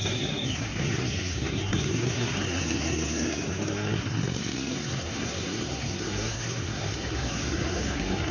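Motorcycle engines revving up and down again and again, one rev after another.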